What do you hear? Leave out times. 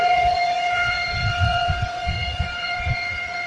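Handheld electric paint spray gun running with a steady high-pitched whine while spraying wood polish.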